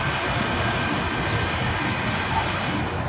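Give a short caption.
Chestnut-capped blackbird (garibaldi) singing.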